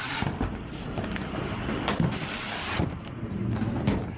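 Suitcases sliding and scraping down a metal baggage slide, a rough hiss over the first three seconds, with several sharp knocks as bags bump and are pulled off.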